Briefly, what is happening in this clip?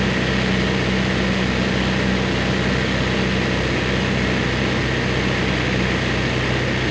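Avid light aircraft's engine and propeller running steadily at constant power, with wind rush over the airframe.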